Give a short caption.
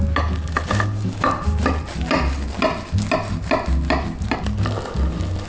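A knife cutting through the crisp baked panko-crumb topping of a casserole.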